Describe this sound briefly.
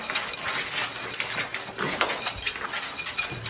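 A pet pig eating dry cereal from a bowl, with quick, irregular crunching and chomping clicks.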